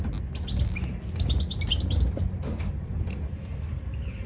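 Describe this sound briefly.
European goldfinches chirping: short high chirps and twitters scattered throughout.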